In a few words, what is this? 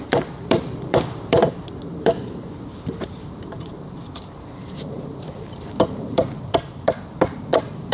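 saw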